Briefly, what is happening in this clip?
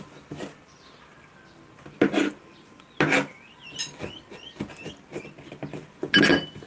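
Kitchen knife knocking on a plastic cutting board as garlic and onion are minced: scattered, irregular knocks.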